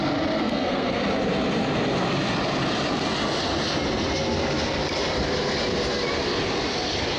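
Boeing 787-8's Rolls-Royce Trent 1000 turbofans passing low overhead on approach with the landing gear down: a loud, steady jet rush.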